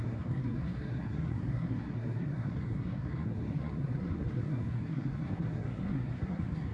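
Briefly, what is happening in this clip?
Cabin noise of a Boeing 747-400 in flight, heard from a window seat by the wing: a steady low rumble of its General Electric CF6 turbofan engines and the airflow, with a faint steady whine above it.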